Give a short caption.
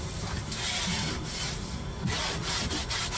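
Cloth wiping and rubbing over a camper van's kitchen counter and sink, in short scrubbing strokes with a few light knocks of things being moved.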